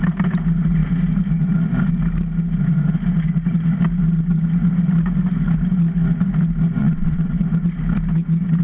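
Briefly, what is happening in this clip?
Runners of a Super DN iceboat skimming over clear lake ice at speed: a steady, loud low rumble carried through the hull, with scattered small clicks and ticks.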